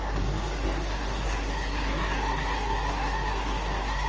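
Hot oil in a small electric deep fat fryer, heated to 140 °C, sizzling steadily around a battered Mars bar that has just gone in.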